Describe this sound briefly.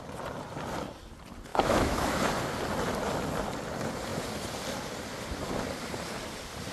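Large plastic tarpaulin rustling as it is dragged over the ground.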